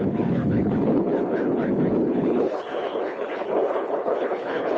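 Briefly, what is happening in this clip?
The F8F Bearcat's 18-cylinder radial engine (Pratt & Whitney R-2800) running at power in a low flyby. The sound is full and loud.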